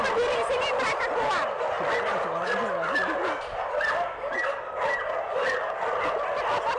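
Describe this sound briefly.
Many kennelled dogs barking at once, a loud, continuous din of overlapping calls with no break.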